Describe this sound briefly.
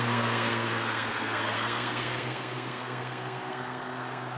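A car drives past on wet asphalt: tyre hiss swells and fades over a steady engine hum that drops a little in pitch as it passes.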